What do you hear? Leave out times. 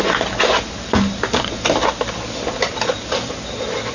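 Plastic shrink-wrap crinkling and tearing as a sealed box of trading cards is unwrapped, with scattered clicks and taps from the cardboard box being handled.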